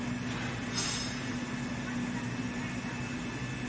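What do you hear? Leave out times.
H-beam assembly, welding and straightening machine running under way, with its oil pump and conveyor on: a steady mechanical hum with a droning tone.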